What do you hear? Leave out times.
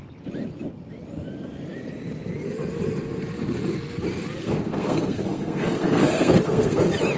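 Traxxas X-Maxx 8S electric RC monster truck driving on dirt. Its motor whines, with the pitch rising and falling as the throttle changes, and grows louder as the truck comes closer.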